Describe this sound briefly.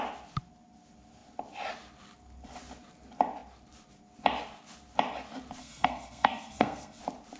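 Kitchen knife dicing a peeled potato on a plastic cutting board: irregular sharp taps of the blade hitting the board, coming in quicker runs in places.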